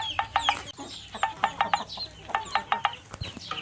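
Chickens clucking: quick runs of short, sharp clucks.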